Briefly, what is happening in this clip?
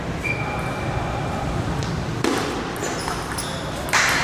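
Table tennis ball clicking off paddles and the table in play, sharp ticks at uneven spacing.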